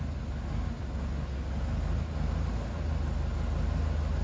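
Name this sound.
diesel engine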